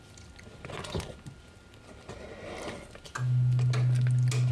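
A few faint knocks against a mixing bowl, then about three and a half seconds in a stand mixer's motor switches on and runs with a steady low hum.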